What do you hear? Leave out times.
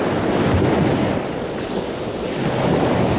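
Sea waves washing in.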